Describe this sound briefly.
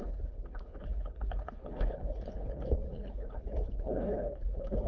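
Muffled underwater water noise picked up by a diving camera: a steady low rumble with irregular swells of sloshing and gurgling and scattered small clicks, as the sea surges.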